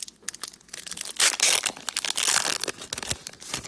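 A Pokémon TCG booster pack's foil wrapper being torn open and crinkled by hand, a dense run of crackling that is loudest in the middle and dies away near the end.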